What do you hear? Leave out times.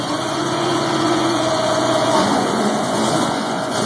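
Hydraulic power unit of an M-B broom running steadily.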